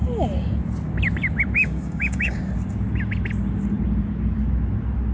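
Ducklings peeping: short, high, arched peeps in quick runs starting about half a second in, and again near the end, over a steady low rumble.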